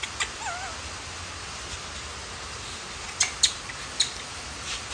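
Baby macaque giving one short, wavering squeak about a second in, then a few light, sharp taps a few seconds later as it climbs down the bench's metal frame.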